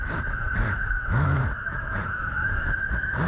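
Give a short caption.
Wind buffeting an action camera mounted on kite lines.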